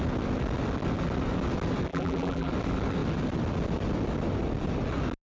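Motorcycle running on the move, its engine mixed with heavy wind noise on the microphone; a steady low noise that cuts off abruptly about five and a half seconds in.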